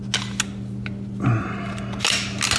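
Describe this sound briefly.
Glock 19 pistol being reassembled. A few light clicks come first.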